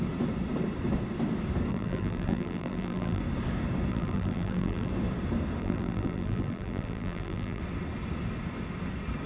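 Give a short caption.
A freight train of empty flat wagons rolling steadily past on the near track.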